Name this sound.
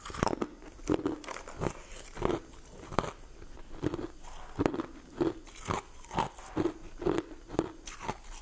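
ice eating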